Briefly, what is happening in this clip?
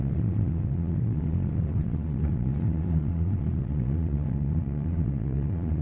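Steady cabin roar of a Boeing 787-8 airliner climbing out after takeoff, heard from a window seat, with a faint steady whine on top.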